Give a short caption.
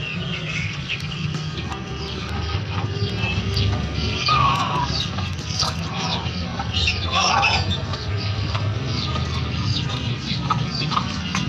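A flock of chickens clucking, with young chicks peeping over it in many short, falling chirps.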